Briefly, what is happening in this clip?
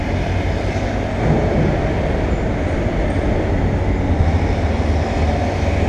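Steady low rumble of heavy vehicle engines.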